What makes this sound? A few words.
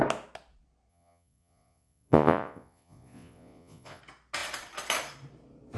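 kitchen utensils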